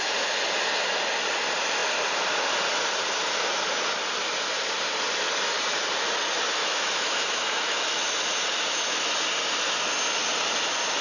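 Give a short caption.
Boeing 737-700's CFM56 turbofan engines running.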